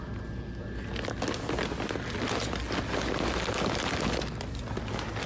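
Crinkling and rustling from something handled close to the microphone: irregular crackles, loudest about three to four seconds in.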